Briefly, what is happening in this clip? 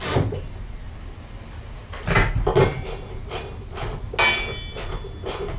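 Knocks, taps and metallic clinks of a metal helmet-holder bracket and its mounting hardware being fitted to an enclosed trailer's wall.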